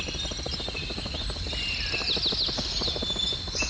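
Jungle ambience: a steady high insect drone with a quick run of short bird chirps a little past the middle, over a faint low rumble.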